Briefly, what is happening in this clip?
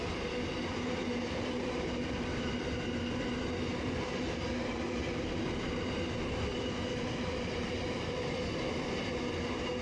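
Loaded container wagons of a freight train rolling past at steady speed, a continuous loud rumble of steel wheels on the track.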